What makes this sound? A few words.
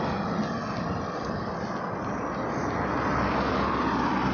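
road traffic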